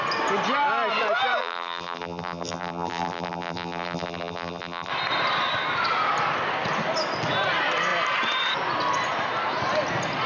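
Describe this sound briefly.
Busy volleyball tournament hall: many voices from players and spectators across the courts, with volleyballs being struck and bouncing on the floor, echoing in the large hall.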